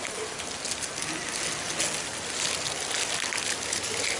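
Disposable plastic gloves crinkling and a boiled egg's shell crackling as it is peeled by hand, with a few small clicks.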